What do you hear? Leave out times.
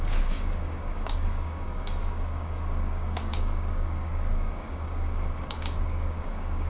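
Scattered, unhurried clicks of a computer keyboard and mouse, a dozen or so spread irregularly with long gaps, over a steady low electrical hum.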